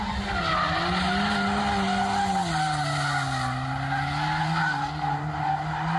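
First-generation Mazda Miata drift car sliding sideways on full lock with its tyres squealing and its engine held high in the revs. The engine note sags a little past the middle and climbs back near the end.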